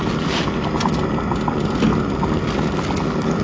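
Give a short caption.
Steady roar of a gas canister camp stove burning under a pot, with crinkling of plastic food packets and small clicks as sauce and noodles go in.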